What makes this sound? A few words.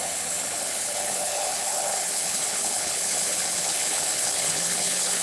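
milling machine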